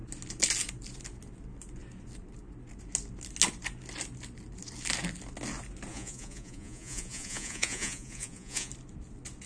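Clear plastic shrink-wrap being torn and peeled off a smartphone box, crinkling and crackling irregularly throughout, with a few sharper snaps.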